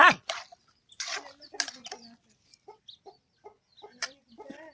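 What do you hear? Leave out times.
Chickens clucking.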